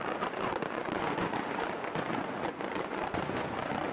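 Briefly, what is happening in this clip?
Fireworks show firing without a break: a dense, continuous crackle of rapid pops and bangs.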